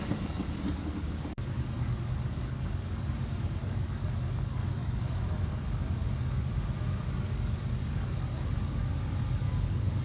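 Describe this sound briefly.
A passenger train's stainless-steel coaches roll past close by, the wheels clicking regularly over the rail joints.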